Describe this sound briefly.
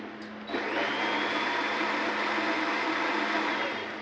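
Heavy-duty professional countertop blender running on a strawberry purée, its motor whine steady.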